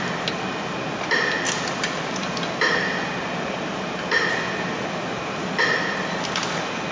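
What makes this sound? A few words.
metronome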